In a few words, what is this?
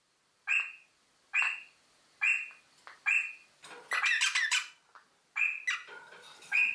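parrot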